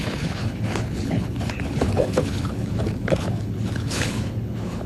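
Supermarket aisle ambience: a steady low hum with footsteps and a few light knocks and clicks of goods being handled, the clearest about two and three seconds in.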